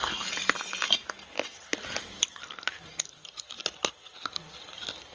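Close-up biting and chewing of baked clay pieces coated in wet clay paste: sharp crunches with wet mouth sounds, a dense run of crackling crunches about half a second in, then scattered single crunches.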